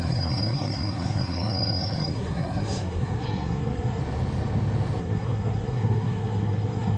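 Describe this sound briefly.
Interior sound of a 2011 NABI 416.15 (40-SFW) transit bus running, its Cummins ISL9 inline-six diesel and ZF Ecolife 6AP-1400B automatic transmission heard from on board as a steady low rumble.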